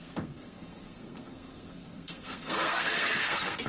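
A single click, then, about three seconds in, a loud hiss of air that rises at its onset and lasts a little over a second, from the old streetcar's pneumatic equipment.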